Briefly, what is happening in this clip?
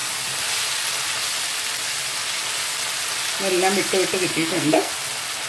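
Minced lamb masala sizzling steadily as it fries in a pan, stirred and scraped with a spatula.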